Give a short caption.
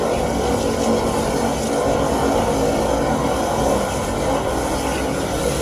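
Drain-cleaning machine running steadily, its frayed cable spinning and churning the water inside the drain pipe.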